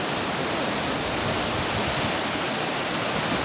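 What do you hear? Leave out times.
Steady rushing noise of lake waves breaking on a rocky shore, with wind.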